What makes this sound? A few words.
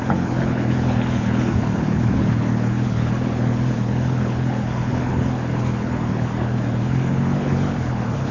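engine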